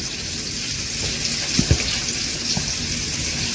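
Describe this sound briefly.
Marinated chicken wings being dropped by hand into a bowl of potato starch: a few soft thumps.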